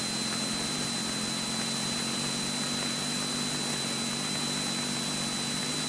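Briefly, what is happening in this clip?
A Cessna 172N's four-cylinder Lycoming piston engine and propeller droning steadily at constant power, heard inside the cabin, with a thin steady high whine.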